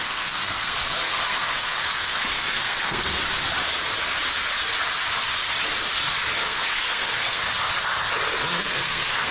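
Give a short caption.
Water falling down a vertical cave pit, splashing and pattering steadily on the rock like heavy rain.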